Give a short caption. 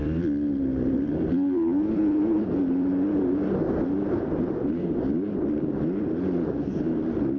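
Motocross bike engine running hard on track, its pitch rising and falling as the rider works the throttle and gears.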